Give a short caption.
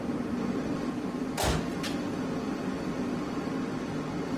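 A steady low machine hum.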